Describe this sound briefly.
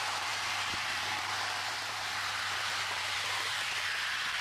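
HO-scale Bachmann Spectrum Acela Express model train running with its DCC sound decoder on: a steady, even hiss with a faint low hum underneath.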